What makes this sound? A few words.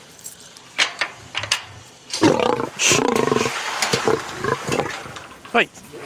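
lion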